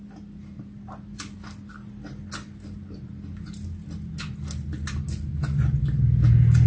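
Scattered small crackles and ticks of crisp fried fish being pulled apart by hand on aluminium foil. A low rumble builds up over the last couple of seconds, over a faint steady hum.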